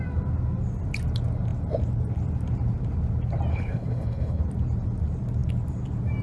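A cat licking water off its wet paw dipped in a metal water bowl, faint small wet licking clicks, over a steady low hum with a few short high chirps in the background.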